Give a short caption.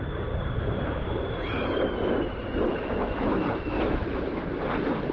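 F-35B Lightning II's single Pratt & Whitney F135 turbofan as the jet makes a low pass overhead.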